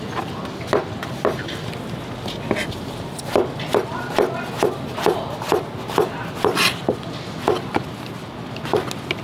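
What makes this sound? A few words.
knife chopping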